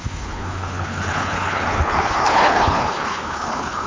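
Street traffic: a passing car's noise swells in the middle and fades toward the end, over a steady low rumble. A few short low thumps come from the handheld camera being jostled while walking.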